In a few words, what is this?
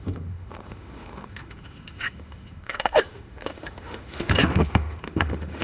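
water filling kettle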